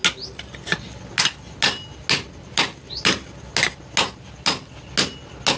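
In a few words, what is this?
hammer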